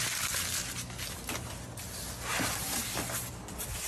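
A cardboard shipping box being torn open by hand, its flaps rustling and scraping with scattered short crackles. A steady low hum runs underneath.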